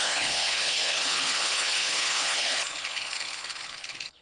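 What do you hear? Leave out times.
Angle grinder cutting into the steel side panel of a Mercedes Sprinter van, with a loud high whine.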